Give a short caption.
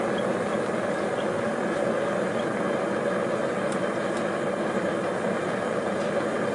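Homemade forge burner made from 3/4-inch pipe, running with a steady rushing noise as it fires the glowing forge chamber.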